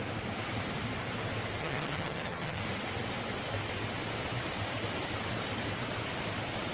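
Small waterfall and stream water rushing over rocks, a steady even rush that steps up a little a moment in and cuts off suddenly just before the end.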